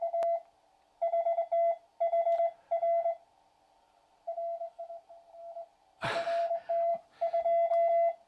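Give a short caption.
Morse code (CW) received on a QRP-Labs QCX-Mini 40 m transceiver and played through a small amplified loudspeaker: a single mid-pitched tone keyed on and off in dots and dashes, weaker in a couple of stretches.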